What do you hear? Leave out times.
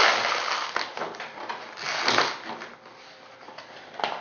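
Aluminium foil crinkling in irregular bursts as it is handled and pulled back from a fresh carbon-fibre layup.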